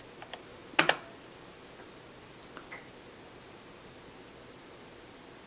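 A few computer-keyboard key clicks, the loudest a quick double click about half a second in, most likely the Return key entering the RUN command. Faint key ticks come a couple of seconds later; otherwise near silence.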